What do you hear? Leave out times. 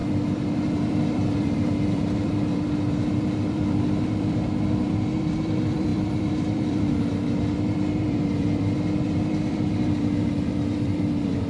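Versatile RSM 1403 self-propelled forage harvester chopping standing maize under load: its engine and chopping gear run as a loud, steady drone with a strong hum and a faint high whine above it.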